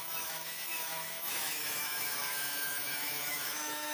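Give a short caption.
A machine motor running continuously.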